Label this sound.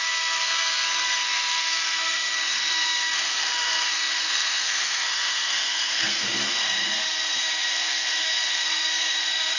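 cordless drill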